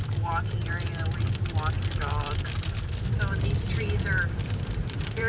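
Steady low road and engine rumble inside a car's cabin as it drives on rain-soaked roads, with a person talking over it now and then.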